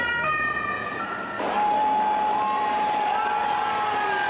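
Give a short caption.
Escort motorcycle sirens sounding over the noise of a dense roadside crowd.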